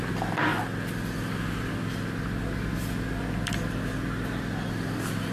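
Trading cards handled by hand and laid down, with a sharp tap about half a second in and a lighter click about three and a half seconds in, over a steady low hum.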